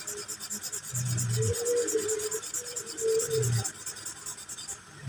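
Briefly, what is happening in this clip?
Felt-tip marker pen scratching across paper in quick, repeated hatching strokes, faint throughout, with a few soft low thumps spread through it.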